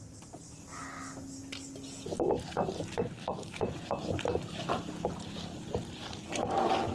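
Hand-turned stone wet grinder (grinding stone) crushing soaked urad dal. From about two seconds in, the rolling stone pestle gives irregular sharp clicks and crunches as the grains crack against the stone bowl. Before that, two short crow caws.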